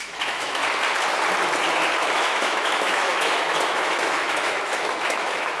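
Audience applauding: a dense, steady clatter of many hands clapping that starts suddenly just after the start.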